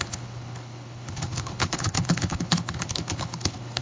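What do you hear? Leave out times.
Typing on a computer keyboard.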